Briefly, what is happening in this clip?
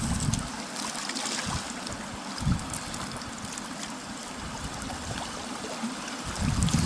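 Steady rush of river water, with a few low thumps on the microphone.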